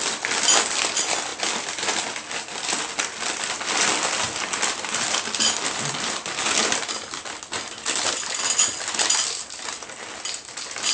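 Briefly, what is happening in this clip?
Plastic inner bag of a cereal box being handled and pulled open: a long run of crinkling and rustling.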